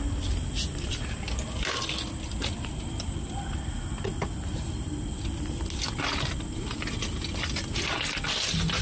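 Scattered light clicks and knocks of handling and stepping on gravel, a few seconds apart, over a faint low steady rumble.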